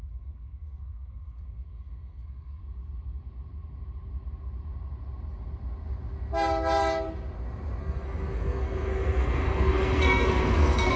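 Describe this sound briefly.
Diesel-hauled freight train approaching and crossing a steel girder bridge.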